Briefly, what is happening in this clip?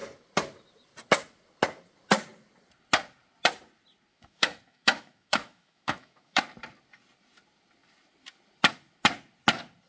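Machete chopping wood.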